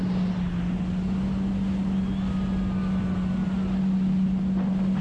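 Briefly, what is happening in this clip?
Motorboat running flat out at a steady speed: a constant engine drone under wind buffeting the microphone and the rush of water and spray from the wake.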